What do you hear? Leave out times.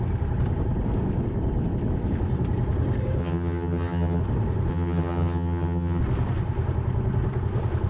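A fishing boat's engine running steadily at a constant speed, a continuous low drone with a few steady whining tones above it.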